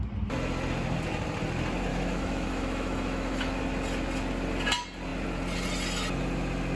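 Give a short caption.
An engine idling steadily.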